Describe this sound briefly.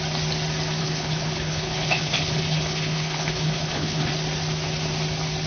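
Battered fritters sizzling in shallow hot oil in a frying pan: a steady hiss with scattered crackles and pops.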